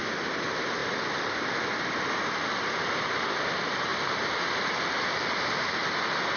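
Rain-swollen water rushing through rapids, a steady, unbroken rush of fast white water running high after heavy rain.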